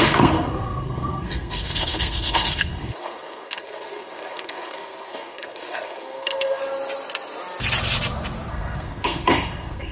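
Small flat pieces of PVC pipe rubbed on sandpaper in quick back-and-forth strokes, scuffing their faces, in two spells. Plastic pieces clack down onto a wooden tabletop at the start and again about nine and a half seconds in.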